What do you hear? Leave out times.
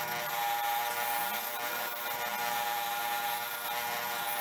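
Wire wheel brush spinning on an electric motor's shaft, scratching rust off a steel letterpress quoin key held against it, over the motor's steady hum.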